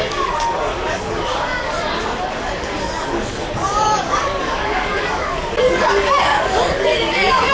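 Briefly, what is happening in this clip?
Scattered voices carrying across a small soccer stadium during play: shouts from the pitch and touchline and chatter from spectators.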